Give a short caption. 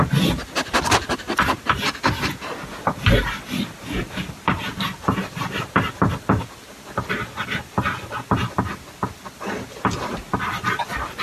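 Chalk scratching and tapping on a small chalkboard in many short, irregular strokes as a picture is drawn, with a dog panting softly.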